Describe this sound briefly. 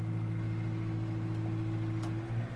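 Tractor engine running steadily under load, pulling a PTO-driven Gehl 1475 round baler as it picks up and rolls hay.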